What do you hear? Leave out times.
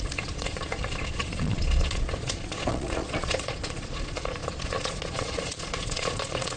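Curry leaves and red chillies frying in hot oil in a stainless steel pressure cooker.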